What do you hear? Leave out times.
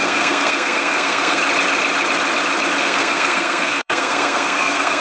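Diesel engine of a 1954 Baldwin RS-4-TC switcher locomotive running steadily, heard close up at its open engine-compartment doors.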